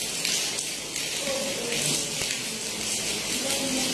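Steady hiss of background room noise, with faint, low speech now and then.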